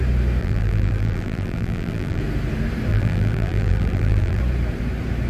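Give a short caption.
Onboard a Volvo B8RLEA articulated bus under way.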